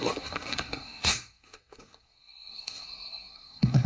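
Paper rustling, then a handheld craft paper punch snapping once, sharp and loud. Near the end comes a quick cluster of knocks and thumps, the loudest sounds of all.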